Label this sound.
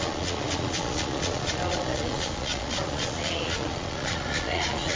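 safety razor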